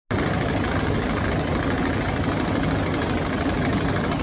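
Pneumatic impact wrench hammering steadily as it torques down the push rods (torque bolts) of a cone crusher nut; it cuts in abruptly just after the start.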